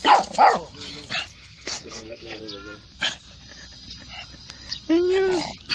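Small dogs barking: a few short, sharp barks in the first three and a half seconds, with a longer drawn-out call near the end.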